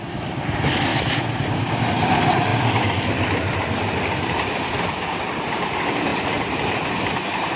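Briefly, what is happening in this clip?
Express passenger train passing at speed behind a diesel locomotive.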